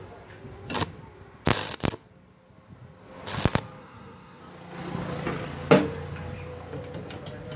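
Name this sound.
arc welder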